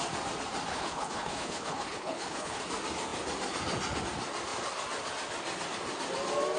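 Passenger train rolling over the rails behind Reading & Northern 425, a Baldwin 4-6-2 Pacific steam locomotive. About six and a half seconds in, the locomotive's steam whistle starts a steady chord of several tones.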